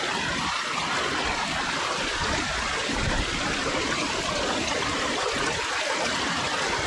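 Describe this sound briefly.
Small fast-running creek rushing steadily over a rocky bed.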